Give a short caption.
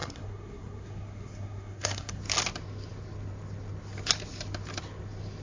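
Potato slices being laid by hand onto a baking-paper-lined tray: irregular light taps and crinkles of the paper.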